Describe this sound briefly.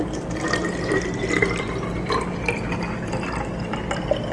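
Warm salt-water mixture poured from a plastic cup into a small plastic spray bottle.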